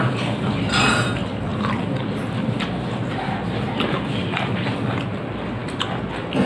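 Eating by hand: chewing, with fingers scraping and mixing rice on a steel plate, giving occasional short clinks and scrapes over a steady hiss.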